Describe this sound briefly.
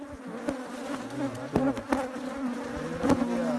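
Honeybees buzzing around an opened wooden hive, flying close past the microphone so the hum swells and fades in pitch and loudness. A few knocks are heard along with it.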